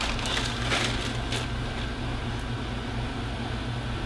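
A few light clicks and rustles of small handling in the first second and a half, over a steady low hum.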